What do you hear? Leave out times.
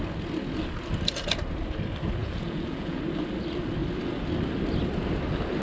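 Riding noise from a bicycle picked up by a chest-mounted camera: a steady rumble.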